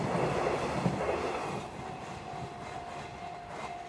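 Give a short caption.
Level-crossing warning bell ringing in quick, even pulses.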